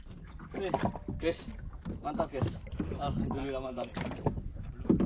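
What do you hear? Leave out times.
Voices talking over a steady low rumble of wind and water around a small wooden fishing boat at sea.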